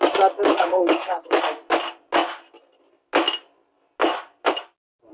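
Hammer striking a cold leaf-spring steel knife blade on a round steel anvil: about ten sharp metallic blows, quick and even at first, then spaced out and stopping, with a ringing tone between the early strikes.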